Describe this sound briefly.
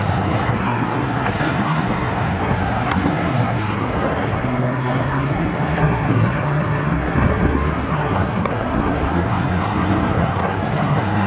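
Steady distant rumble of airliner jet engines across the airfield, with a low drone beneath it.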